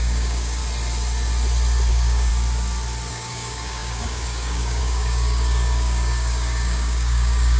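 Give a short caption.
Steady hum and deep rumble of machinery in a yacht's engine room, with a few faint steady tones above it.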